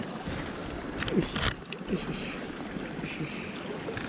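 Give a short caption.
Mountain stream water rushing steadily over rocks close by.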